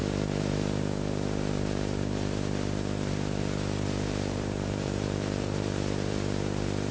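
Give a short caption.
A steady low hum made up of many tones, with a layer of hiss over it, unchanging throughout.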